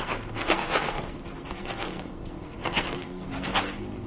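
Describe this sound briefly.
Foil pouch of freeze-dried raspberries crinkling as it is shaken out, with light pattering of the dry berries landing on the hardened sugar crust in ceramic ramekins. The sound is faint and comes in several short spells of crackling with pauses between.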